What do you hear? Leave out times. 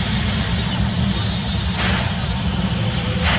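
JNR Class C11 steam tank locomotive (C11 325) hissing steam.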